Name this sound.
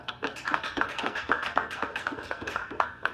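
applause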